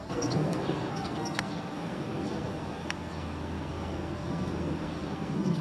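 Small songbirds chirping in many short, high calls over a low, steady rumble of outdoor noise, which sets in abruptly just after the start.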